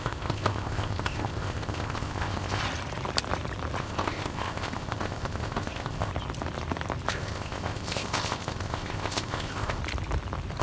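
Shallow muddy water of a flooded rice paddy splashing and squelching as feet and hands move through it, over a steady patter of rain, with many small drip-like clicks and a few louder splashes.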